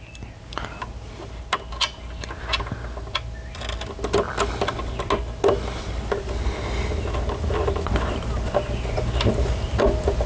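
Irregular small metal clicks and taps from a ground wire being fastened by hand onto a VFD's ground terminal, over a steady low hum.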